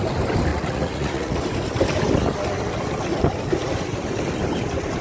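Steady wind and sea-water noise, with a faint knock about three and a half seconds in.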